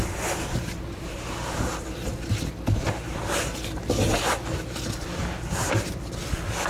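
Sticky bread dough being mixed by gloved hands in a stainless steel bowl: irregular soft squelches and thumps, with a few sharper knocks of the bowl, the loudest about five and a half seconds in and near the end.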